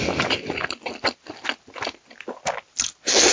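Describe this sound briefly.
A person eating instant jjajang (black-bean-sauce) noodles.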